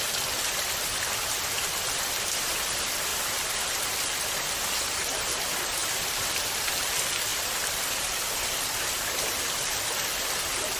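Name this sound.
rain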